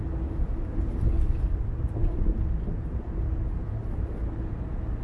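Car driving along the road: a steady low rumble of tyres and engine, with a faint steady hum above it.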